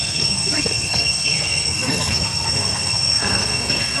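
Steady high-pitched insect chirring, two unbroken shrill tones held level throughout, over a low rumble. A few faint short falling chirps come through about a second in and near the end.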